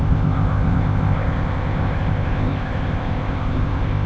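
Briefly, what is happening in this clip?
Crane's diesel engine running steadily, heard from inside the operator's cab, as the crane is worked.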